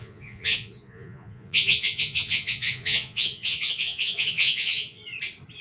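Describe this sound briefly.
Budgerigars chirping.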